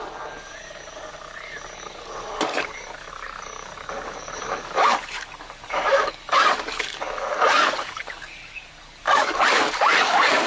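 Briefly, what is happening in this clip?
Traxxas Stampede 4x4 RC truck's electric motor and geartrain whining, rising and falling as the throttle is worked, while its tires splash and clatter through a rocky creek.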